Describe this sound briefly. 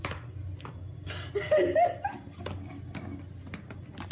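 A person laughing in two bouts of short bursts.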